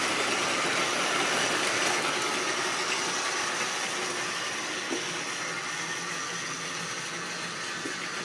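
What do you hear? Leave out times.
Electric model railway trains running on sectional track.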